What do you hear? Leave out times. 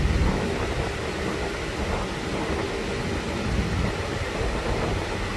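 Wind buffeting a phone microphone in low gusts over a steady rumbling hiss.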